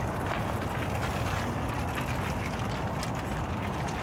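Steady wind rumble on the microphone, with scattered light clicks and crunches of footsteps on gravel.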